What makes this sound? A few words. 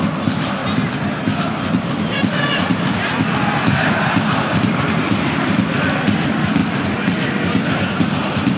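crowd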